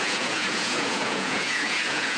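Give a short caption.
Nilgiri Mountain Railway steam locomotive running through a tunnel: a steady hiss of steam over the train's running noise, heard inside the tunnel.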